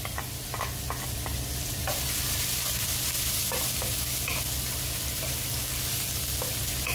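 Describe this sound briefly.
Chopped garlic and ginger sizzling in hot oil in a non-stick wok, stirred with a wooden spatula that clicks and scrapes against the pan many times.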